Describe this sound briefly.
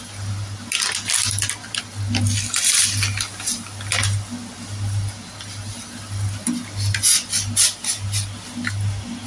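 A spoon stirring sliced sausages in a steel pot of water, with scattered scrapes and clicks against the pot.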